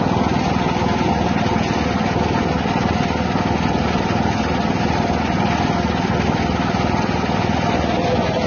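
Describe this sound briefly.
Small 6.5 hp petrol engine running an acacia bark shredder steadily.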